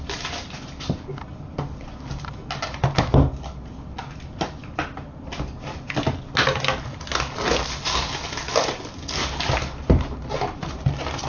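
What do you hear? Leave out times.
Trading-card unboxing handling noise: a cardboard box sleeve opened, foil packs crinkling and tearing, and cards slid and tapped together. Irregular crackling and clicks throughout.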